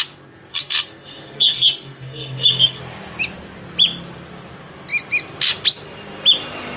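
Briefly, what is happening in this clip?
Ashy drongo calling in irregular bursts: short clear whistled notes mixed with harsh rasping calls and a few curved whistles.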